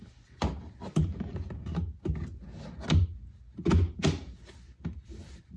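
Plastic interior trim panel of a 1986 Nissan 300ZX being handled and pressed into place by hand: a series of knocks and clicks over light rustling, the two loudest about three and a half seconds in.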